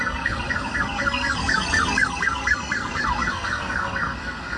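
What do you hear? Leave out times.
A Tatra tram running on the track with a steady low rumble.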